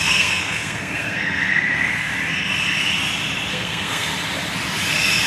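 Electric RC off-road cars' motors whining as they drive around a dirt track. The pitch rises and falls as they speed up and slow down, with several cars overlapping.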